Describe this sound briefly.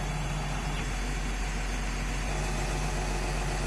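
Diesel engine of a JCB 215 LC tracked excavator idling steadily with a deep hum.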